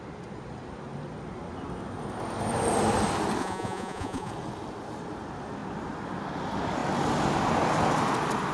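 Cars passing one after another on a wet road, the tyre noise swelling and fading twice, loudest about two and a half seconds in and again about seven and a half seconds in.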